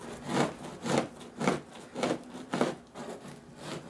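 Two-handled fleshing knife pushed in repeated strokes along a salted deer hide over a wooden 2x4 beam, scraping the fleshy membrane off the skin side: a rasping scrape about twice a second.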